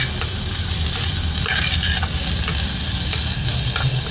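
Sliced onions, garlic and curry leaves frying in hot oil in a pot as a spoon stirs them: a steady sizzle with a few sharp taps and scrapes of the spoon against the pot.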